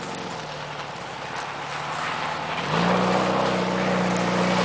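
1973 Volkswagen Bus's air-cooled flat-four engine running under load while driving over dirt, with wind and tyre noise. About three seconds in, the engine note gets louder and slightly higher as it pulls harder.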